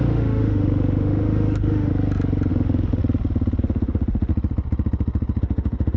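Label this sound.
ATV engine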